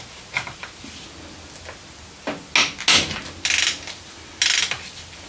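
Socket ratchet clicking in two short runs, with a few sharp metal clicks, as a long extension works a plug loose on the manual gearbox of a BMW E90 M3.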